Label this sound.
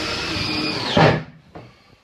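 power drill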